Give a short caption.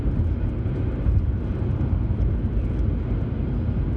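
Steady low rumble of a car at highway speed heard from inside the cabin: tyre and engine noise.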